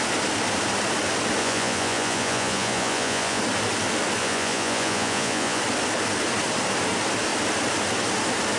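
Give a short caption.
Waterfall, a steady unbroken rush of falling water with no pauses or changes.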